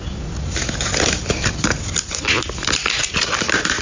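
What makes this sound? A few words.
foil pouch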